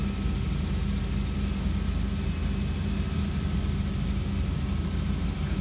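Helicopter in flight heard from inside the cabin: loud, steady engine and rotor noise.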